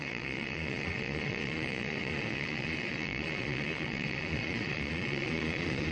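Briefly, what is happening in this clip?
Steady road and wind noise from a moving vehicle, with its engine running underneath.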